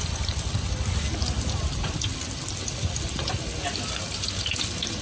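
Strips of dough deep-frying in a large pan of hot oil: a steady sizzle with scattered small crackles and pops, over a low rumble.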